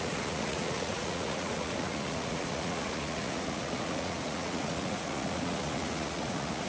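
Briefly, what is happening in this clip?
Pyrenean mountain river in spate with snowmelt, rushing steadily over rapids and rocks.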